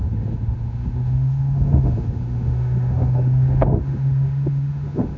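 Wind rumbling on the microphone, with a passing motor vehicle's engine hum that comes in about a second in and holds steady for about four seconds.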